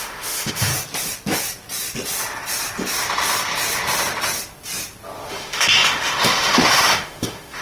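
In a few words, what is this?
spray can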